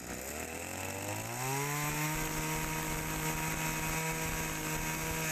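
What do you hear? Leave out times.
Kioritz two-stroke brush cutter engine running just after being pull-started.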